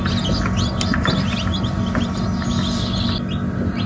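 Newly hatched chicks peeping inside an egg incubator: many short, quick, falling chirps, over a steady low hum.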